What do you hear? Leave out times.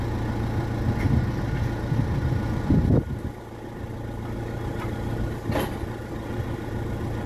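A car being driven.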